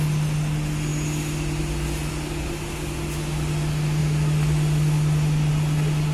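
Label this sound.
machine hum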